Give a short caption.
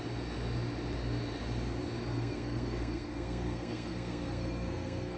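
Steady low mechanical hum with no change in pitch.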